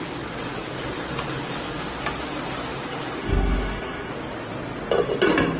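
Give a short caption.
Chopped vegetables sizzling faintly in a nonstick kadai with a little water added, stirred with a wooden spatula.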